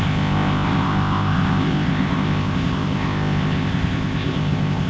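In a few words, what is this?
ship engine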